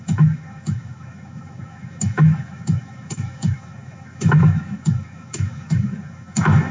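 Computer mouse button clicks, about fifteen in irregular singles and quick pairs, made while drawing lines and dots on screen with a pen tool.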